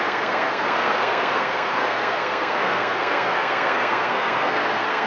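CB radio receiver on channel 6 (27.025 MHz) giving a steady rush of static on an open channel with no station talking. Near the end a faint low hum comes in and the hiss gets a little louder.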